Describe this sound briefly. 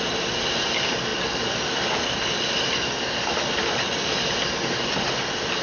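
A small HOAP humanoid robot's arm servo motors running with a steady hiss and a constant high whine as it stirs a wire whisk in a plastic bowl.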